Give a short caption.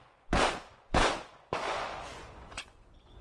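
Pistol shots fired close to the microphone.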